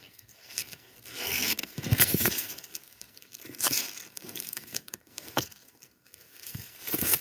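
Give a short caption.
Tall grass and leafy undergrowth rustling and crackling in irregular bursts as someone pushes through on foot, with a few sharp cracks.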